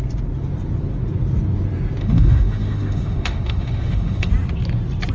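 Car cabin noise while driving: a steady low rumble of road and engine, with a brief louder swell about two seconds in and a few sharp clicks.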